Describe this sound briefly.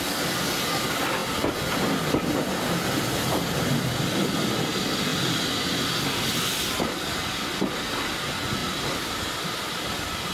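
Steam-hauled passenger train in motion, heard from an open carriage window: the steady rumble and rush of the moving coaches, with scattered sharp clicks of wheels over rail joints.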